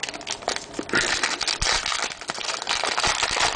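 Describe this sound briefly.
Foil trading-card pack wrapper being torn open and crumpled by hand.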